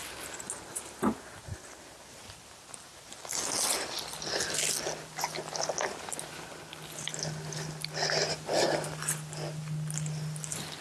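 Turf being torn up by hand: faint crunching and tearing of grass roots and soil, with a sharp knock about a second in. A faint steady low hum comes in about four seconds in.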